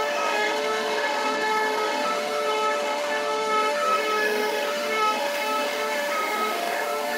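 Riding lawn mower running steadily while cutting grass: a constant engine-and-blade whine that holds its pitch.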